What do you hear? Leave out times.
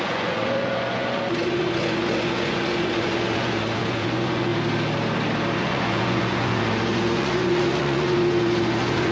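Small engines running steadily.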